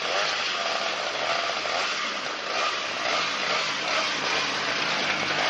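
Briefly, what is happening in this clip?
Motor vehicle engine running, its pitch rising and falling as it works.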